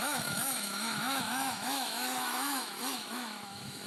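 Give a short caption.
Nitro engine of a Kyosho Inferno MP7.5 1/8-scale RC buggy running, its throttle blipped in quick repeated revs.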